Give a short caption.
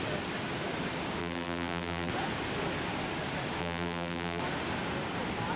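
Close-up roar of Niagara's Horseshoe Falls: a steady, loud rush of falling water that never lets up.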